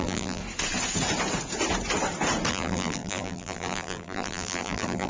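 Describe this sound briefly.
Heavy hail pelting down: a dense, constant clatter of many hard hailstone impacts over a wash of noise.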